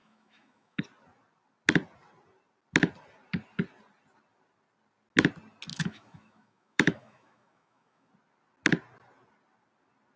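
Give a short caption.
About ten sharp clicks at irregular intervals, some in quick pairs, the sound of someone clicking at a computer.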